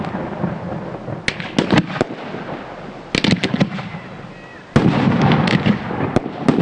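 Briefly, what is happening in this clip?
Aerial firework shells bursting in quick succession.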